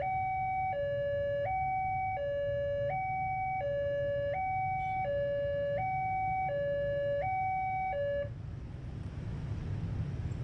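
Railway level-crossing warning alarm sounding a steady alternating two-tone hi-lo signal, each note lasting about two-thirds of a second. It cuts off suddenly about eight and a half seconds in as the barrier lifts. The low rumble of many motorcycle engines runs underneath and continues alone after the alarm stops.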